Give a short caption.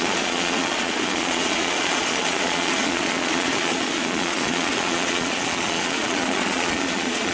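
Home-built draisine running along a metre-gauge railway track: a steady, loud running noise of the vehicle and its wheels on the rails, unchanging throughout.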